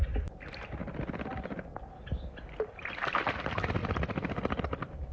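Crested myna bathing in a bucket of water: bursts of splashing and wing-flapping, a short one about half a second in and a longer one from about two and a half to four and a half seconds in.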